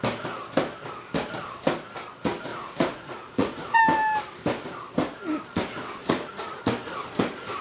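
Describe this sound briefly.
Toy humanoid robot walking on carpet, its motors and gears clicking in a steady rapid rhythm.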